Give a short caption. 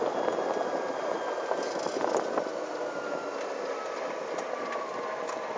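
Wind and tyre noise from an open electric buggy driving on a street, with scattered rattles from the chassis and a faint electric-motor whine that slowly falls in pitch as it slows.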